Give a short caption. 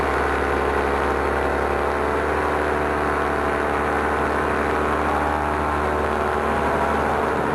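Paramotor engine running steadily in flight.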